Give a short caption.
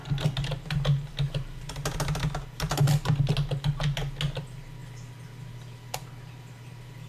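Typing on a computer keyboard.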